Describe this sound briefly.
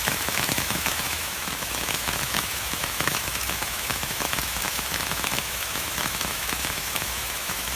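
Heavy rain falling steadily, with scattered sharper drop hits.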